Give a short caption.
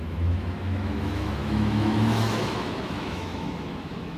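A motor vehicle's engine running close by as the vehicle passes.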